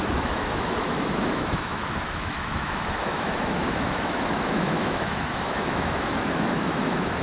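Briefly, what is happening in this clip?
Steady rush of a waterfall pouring into a rock plunge pool, a continuous even roar of falling water.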